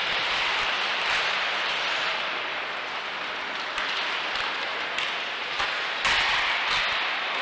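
Ice hockey play on the rink: skates scraping the ice, with sharp clacks of sticks and puck and knocks against the boards. Near the end a whistle blows, stopping play.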